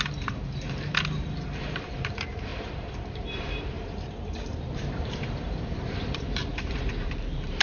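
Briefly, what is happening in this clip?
Scattered small clicks and taps of diecast toy vehicles being handled and turned over by hand, a few sharper knocks among them, over a low steady background hum.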